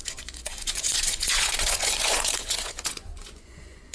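Wrapper of a 2021 Bowman baseball card pack torn open and crinkled by hand, a crackling rustle with small clicks that is loudest about halfway through and then dies down.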